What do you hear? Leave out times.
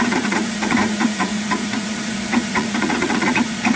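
Macintosh SE booting: its internal disk drive chatters and ticks in irregular spells as it loads the system, over the computer's steady hum.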